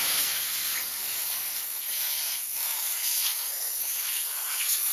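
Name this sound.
compressed air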